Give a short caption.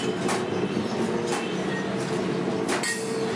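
Electric spot welder humming steadily, with irregular sharp crackles and snaps as the electrode welds the steel wire crossings of a bird-cage grid panel.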